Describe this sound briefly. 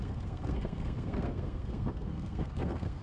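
Wind buffeting a bike-mounted camera's microphone at race speed: a steady loud rush, with a thin steady whine and a few sharp clicks.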